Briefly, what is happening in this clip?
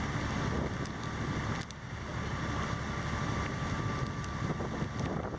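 Longtail boat engine running under way in a heavy downpour, mixed with rain hitting the water and wind buffeting the microphone. The loudness swells and dips repeatedly.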